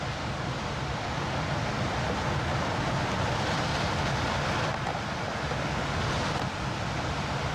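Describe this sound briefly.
Steady rush of surf from rough sea waves, slowly swelling. A few sharp clicks come from handling a small electric rice cooker's lid and pot.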